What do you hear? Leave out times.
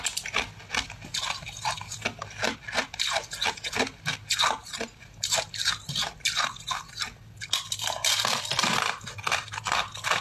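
Ice being bitten and crunched between the teeth: first a hard clear ice cube.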